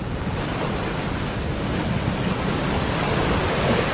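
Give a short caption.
Atlantic Ocean surf breaking and washing over rocky shore ledges.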